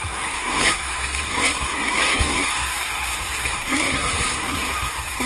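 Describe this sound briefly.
Off-road racing motorcycle engine being ridden hard, its revs rising and falling over and over as the throttle opens and shuts, with frequent knocks and jolts from the rough ground.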